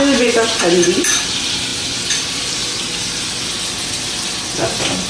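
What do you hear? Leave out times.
Hot oil sizzling in a kadai as ginger-garlic paste and red chilli powder fry.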